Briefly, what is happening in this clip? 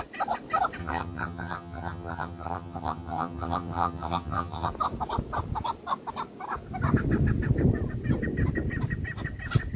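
Chukar partridges calling: a long run of short clucking chuk notes.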